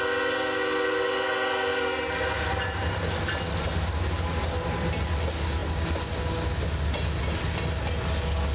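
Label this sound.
freight train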